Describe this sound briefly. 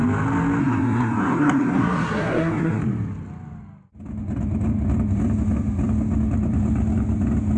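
Mud race truck's engine in three clips: it revs up in a rising pitch and falls away.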